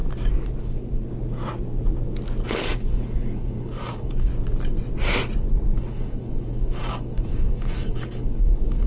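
Sharpie fine-tip permanent marker drawn along a ruler across a playing card, ruling lines: a series of short scratchy strokes, roughly one a second, the loudest about two and a half seconds in, over a faint steady hum.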